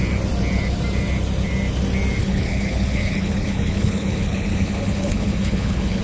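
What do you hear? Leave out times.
Heavy diesel engines running steadily, a deep constant hum.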